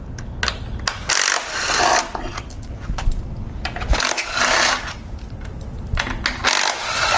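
Handheld cordless driver with a socket on an extension spinning out engine timing-cover bolts in three short bursts, with metallic clicks and clinks of the socket and loosened bolts between them.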